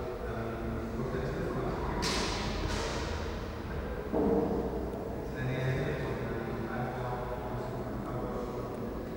Bismarckstraße, Universität Mannheim, Deutschland - Universität Mannheim, Empfangshalle
Empfangshalle, Menschen, Gespräch, Schritte, Hall
Baden-Württemberg, Deutschland, 4 June 2022